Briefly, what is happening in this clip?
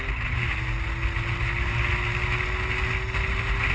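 50cc two-stroke motorbike engine with a manual gearbox, accelerating hard.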